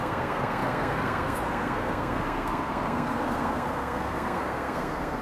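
Street traffic: cars driving past on the road, a steady rush of tyre and engine noise.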